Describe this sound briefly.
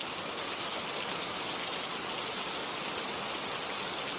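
Steady heavy rain.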